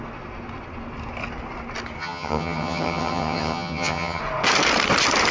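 Road noise inside a car with a faint hum that rises and falls, then, near the end, a sudden loud crash as an oncoming van strikes the car, the impact noise running on for a couple of seconds.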